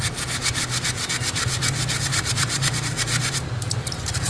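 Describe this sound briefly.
Continuous scrubbing and scraping as a hand tool works back and forth over a grimy outboard tiller handle soaking in a bucket of old gasoline, cleaning off the caked dirt.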